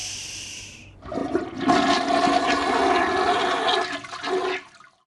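A toilet flushing: a loud hiss at the start fades over about a second, then water rushes for about three seconds and cuts off suddenly.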